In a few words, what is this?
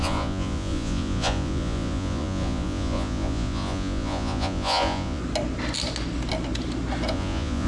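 hand tools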